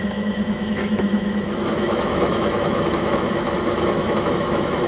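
Pillar drill running and boring a hole into a steel plate: a steady motor hum with the grind of the bit cutting, starting abruptly.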